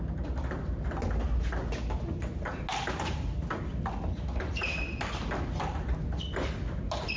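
Table tennis rally: the celluloid ball clicks sharply against the paddles and bounces on the table in a quick irregular run of hits. Two brief high squeaks are also heard, one about halfway through and one near the end.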